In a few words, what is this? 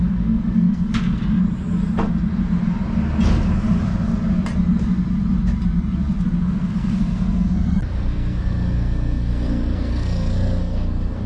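tandoor hooks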